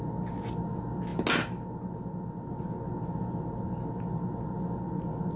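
One sharp snip of scissors cutting through a leathery ball python eggshell, about one and a half seconds in, over a steady background hum.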